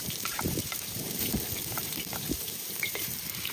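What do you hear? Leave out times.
Food frying, a steady sizzle with many small crackles.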